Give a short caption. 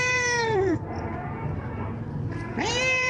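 Hungry stray cat meowing over and over, asking for food.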